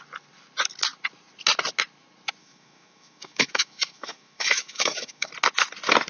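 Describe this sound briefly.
Paper rustling and crackling in short, irregular bursts as a sheet is folded and its creases pressed down by hand to form an origami box.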